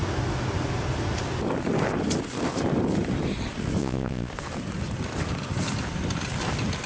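Lexus LS400's V8 idling, a steady low hum, with wind buffeting the microphone and irregular rustling noise from about one and a half seconds in.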